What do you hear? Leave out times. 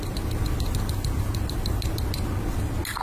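Small plastic jars of nail-art glitter being handled.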